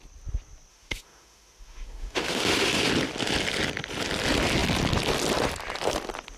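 Shelled corn poured out of a bag onto the ground: a dense rushing, pattering pour that starts a couple of seconds in and lasts about three seconds. A single sharp knock right at the start.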